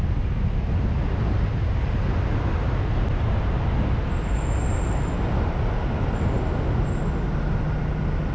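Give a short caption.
Steady road noise of a car driving in city traffic: a continuous rumble of engine and tyres on the road.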